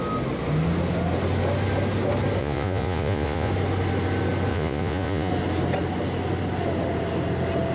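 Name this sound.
bulldozer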